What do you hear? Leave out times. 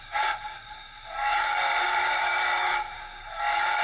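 Soundtraxx Tsunami2 'Big Steam' sound decoder playing a deep, multi-chime steamboat-style steam whistle sample through a small iPhone 4 speaker, so the lowest notes are missing.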